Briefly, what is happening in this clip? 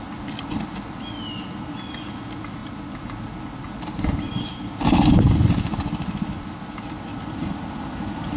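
Small birds calling throughout: short, high, downward-sliding chirps.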